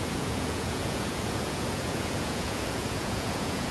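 Water rushing at a dam: a loud, steady, even roar with no change.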